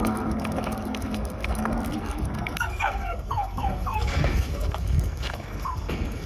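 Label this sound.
dog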